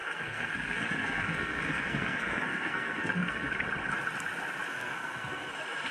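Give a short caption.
Underwater ambience heard through a diving camera: a steady hiss.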